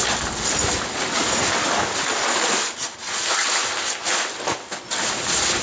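Nylon fabric shell of a Bighorn float tube rustling as it is flipped over and smoothed flat, in a run of short swishes.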